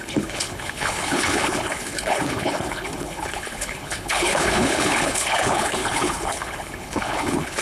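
Pond water splashing and sloshing as people wade through it and drag a fishing net, with a louder burst of splashing about four and a half seconds in and a sharp slap of water about seven and a half seconds in.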